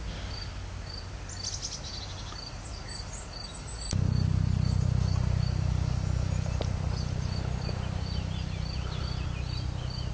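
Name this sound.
cricket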